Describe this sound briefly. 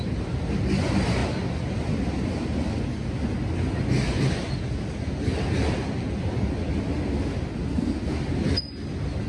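Freight train cars rolling past.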